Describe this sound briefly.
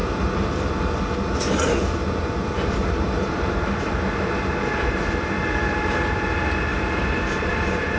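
Electric metre-gauge train running.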